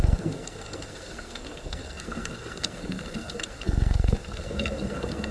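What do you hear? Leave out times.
Underwater sound picked up by a submerged camera: a steady faint crackle of tiny clicks.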